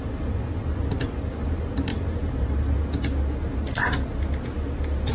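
Computer mouse clicks: about six short, faint clicks spread out, some in quick pairs, over a low steady hum.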